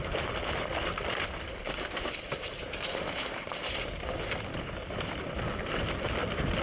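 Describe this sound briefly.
Bicycle riding over loose dark gravel.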